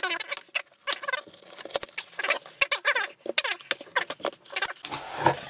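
Cardboard shipping box being torn open by hand: a quick run of short squeaky rips as the packing tape and cardboard flaps are pulled apart, turning to lower rustling of the packing near the end.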